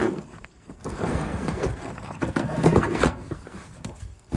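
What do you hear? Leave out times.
Chunks of scrap concrete and rock being broken up and handled.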